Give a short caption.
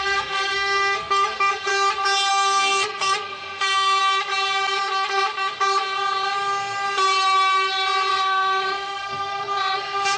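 Truck air horn held down in one long steady blast.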